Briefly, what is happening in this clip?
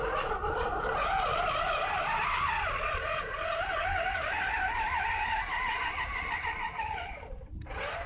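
Radio-controlled scale truck's electric motor and gear drive whining, the pitch rising and falling as it drives through mud.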